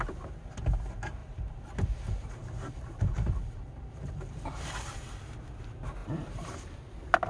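Scrapes, soft knocks and rustling as a car stereo head unit is slid out of the dashboard and handled, with a longer scrape about four and a half seconds in and one sharp plastic clack near the end, over a steady low rumble.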